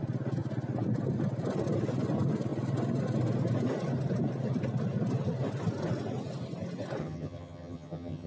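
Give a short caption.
Motorcycle engine running steadily while riding, with wind rushing over the microphone.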